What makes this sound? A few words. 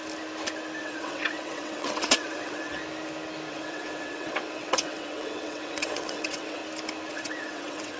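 handling noise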